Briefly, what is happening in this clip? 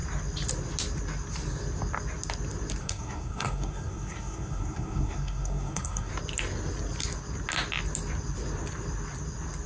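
Knife cutting and scraping through wax honeycomb: scattered soft clicks and crackles.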